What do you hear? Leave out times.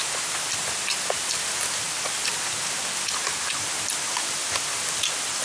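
A person eating pickled chicken feet.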